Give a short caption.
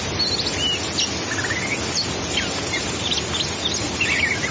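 Oriental magpie-robin singing.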